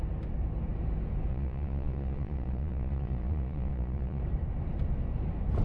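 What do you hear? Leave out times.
Volvo FH 460 truck cruising at motorway speed, heard from the cab: a steady low drone of its 13-litre six-cylinder diesel mixed with tyre and road noise.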